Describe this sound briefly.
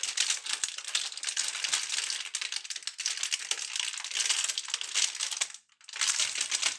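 Clear plastic wrapping on a toy doctor set crinkling as it is pulled and torn off by hand.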